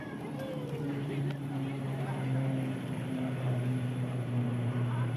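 A steady low engine hum that comes up about half a second in and holds, with people's voices over it.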